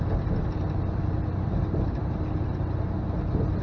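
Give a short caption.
Steady drone of a semi truck's diesel engine and road noise heard from inside the cab while driving.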